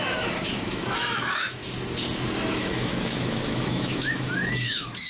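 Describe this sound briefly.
Blue-and-yellow macaw calling.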